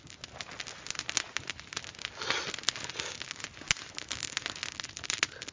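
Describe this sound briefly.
Small wood campfire crackling, with frequent sharp, irregular pops.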